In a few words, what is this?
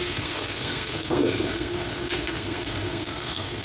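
frying pan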